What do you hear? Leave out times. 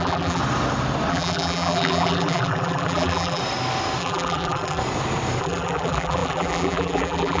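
EMD WDG4 (GT46MAC) diesel-electric locomotive passing on a notched-up throttle.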